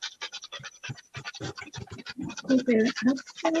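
A rapid run of small dry clicks, about nine a second, thinning out after about two and a half seconds; a person's voice comes in near the end.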